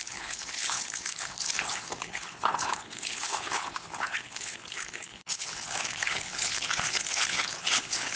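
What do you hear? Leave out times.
Plastic Oreo biscuit wrappers being torn open and crinkled by several hands, a dense crackle full of small clicks as the biscuits drop onto a steel plate.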